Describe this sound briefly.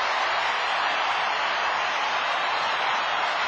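A large audience cheering and applauding. It starts suddenly at full loudness and holds steady.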